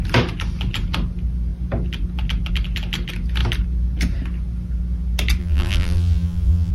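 Keys of a Logitech computer keyboard pressed by hand: irregular clicks in quick runs, thinning out in the second half, over a steady low hum.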